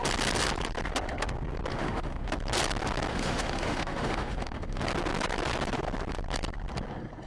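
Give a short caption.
Car road and wind rumble picked up by a dash camera while driving.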